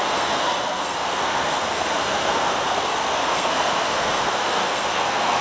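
Waterfall rushing: a loud, steady, even roar of falling water.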